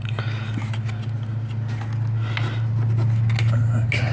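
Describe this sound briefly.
Sharp metal clicks and scrapes of a ring spanner working on a car battery's positive terminal clamp, which is stuck tight.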